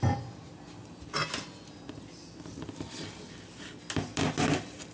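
Metal spoon knocking against the side of a metal pot while stirring mashed potatoes: a knock just after the start, a couple more about one and a half seconds in, and a quick run of several louder clinks near the end.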